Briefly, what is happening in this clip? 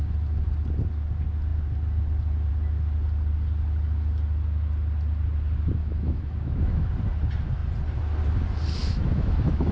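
Gusty wind buffeting the microphone.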